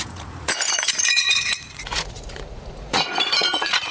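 Ceramic mug shattering under a sledgehammer: a sharp crash about half a second in, then shards clinking and ringing as they scatter, and a second crash with more tinkling pieces about three seconds in.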